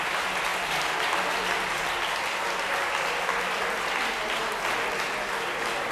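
Audience applauding steadily, the dense, even clatter of many hands clapping at once.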